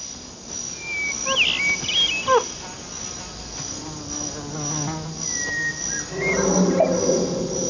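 Insects chirping in a steady pulse about twice a second, with scattered whistling calls that glide up and down and cluster near the end.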